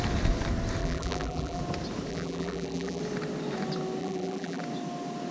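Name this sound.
wind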